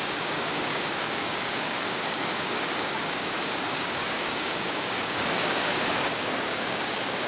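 Whitewater river rapids rushing, a steady, loud noise of churning water. About five and a half seconds in it turns briefly louder for under a second, then drops back sharply.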